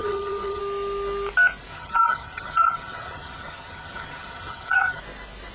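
Telephone dial tone for about a second and a half, then four keypad beeps as a number is dialled, unevenly spaced, with a longer gap before the last.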